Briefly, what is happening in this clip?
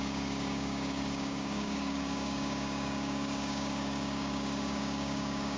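An engine runs steadily at a constant speed.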